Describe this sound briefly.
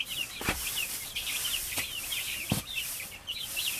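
Chickens calling continuously with many short high calls, over the dry rustle of rice-husk bedding being poured from a sack and spread by hand.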